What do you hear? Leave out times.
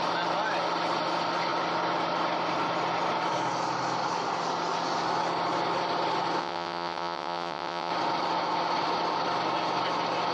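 Electric feed pellet mill running steadily under load, a constant motor-and-die drone as pellets are pressed out of the die and down the discharge chute.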